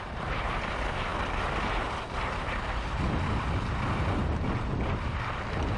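Wind buffeting the microphone over skis sliding and scraping on snow during a downhill ski run: a steady rushing noise with a low rumble.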